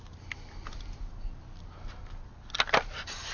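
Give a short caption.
Hand-work sounds as a Chimayo red chili dry rub goes onto pork butts in an aluminum foil pan: scattered light clicks, rustles and scrapes.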